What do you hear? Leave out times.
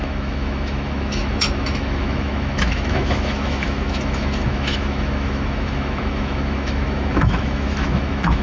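Cat flap clicking and knocking in its frame as a kitten paws and pushes at it.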